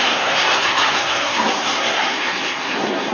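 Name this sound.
airplane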